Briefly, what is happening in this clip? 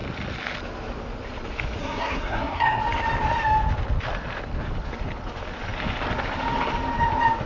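Mountain bike descending a rough dirt and rock trail, picked up by a chin-mounted GoPro: a continuous rumble and rattle of tyres and bike over the ground.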